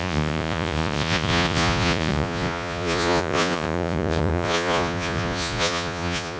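Powered steel rolling machine running with a continuous metallic clatter, while a red-hot steel blank is handled on its steel table; from about two and a half seconds in, sharp metal clanks come at irregular intervals.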